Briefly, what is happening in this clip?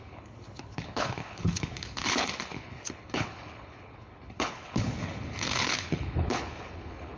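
Fireworks display.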